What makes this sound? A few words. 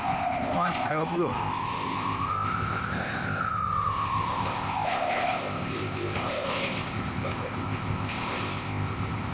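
siren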